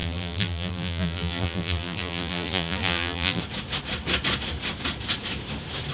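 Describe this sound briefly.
Spinning cloth brushes of an automatic car wash slapping and scrubbing over the car's glass and body, heard from inside the car: a dense, rapid patter of strikes over a steady rushing noise.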